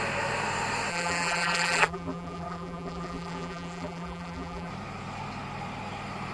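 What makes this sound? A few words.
train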